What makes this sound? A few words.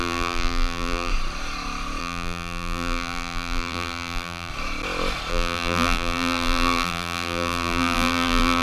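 dirt bike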